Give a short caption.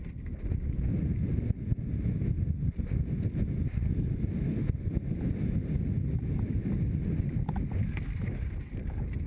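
Wind rushing over a helmet-mounted camera's microphone, mixed with tyres crunching over loose gravel and rock and the mountain bike rattling.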